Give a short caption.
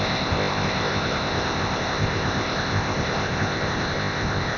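Steady rushing of a tall mountain waterfall cascading down a rock cliff.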